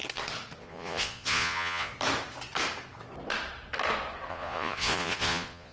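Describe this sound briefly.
Handboard (a hand-sized skateboard) doing flip tricks on a tabletop. The deck clacks sharply again and again as it pops and lands, and between the clacks come stretches of wheels rolling and grinding or sliding along a small ledge.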